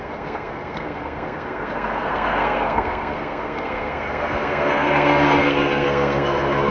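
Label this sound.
vehicle engine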